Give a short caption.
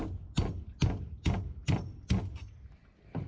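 Machete blade chopping into an alligator gar's armoured scales along its back.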